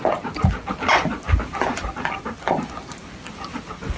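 A dog panting faintly with open mouth, soft uneven breaths a few each second.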